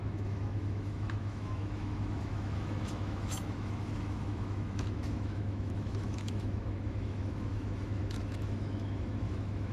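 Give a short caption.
Steady low hum of supermarket refrigeration machinery, with a few faint clicks.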